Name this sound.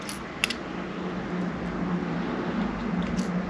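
lock pins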